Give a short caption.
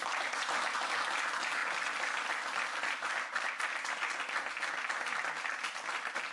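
Audience applauding.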